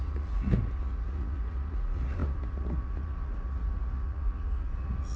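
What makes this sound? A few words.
cardboard box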